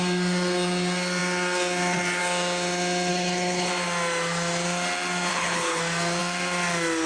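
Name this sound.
sander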